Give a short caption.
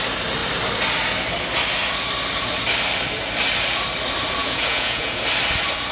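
Standing Virginia & Truckee 4-4-0 steam locomotive Reno hissing steam.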